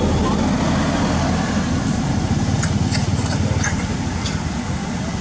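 A few light clicks and crackles from a plastic water bottle as a monkey drinks from it, over a steady low rumble.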